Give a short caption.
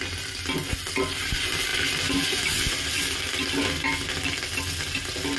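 A tempering of panch phoron, ginger and green chillies sizzling in hot oil in an aluminium pressure cooker, stirred with a metal spatula that clicks and scrapes against the pan.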